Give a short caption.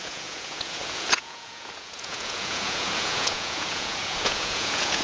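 Steady rushing hiss of flowing river water, with a few sharp clicks.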